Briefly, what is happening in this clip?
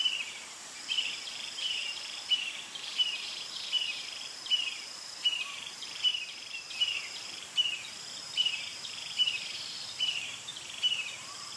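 Insects chirping and buzzing.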